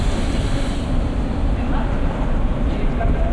Diesel shunter passing by. Kazansky Railway Station. Moscow, 8 October 2021. Around 7.30 PM
Diesel shunter passing by. Kazansky Railway Station. Moscow, 8 October 2021
train, rail, trains, shunter, rail-road, railroad, binaural